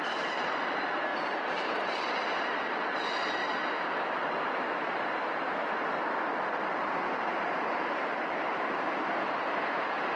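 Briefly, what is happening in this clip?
Train rolling past in a steady rush of wheel and rail noise.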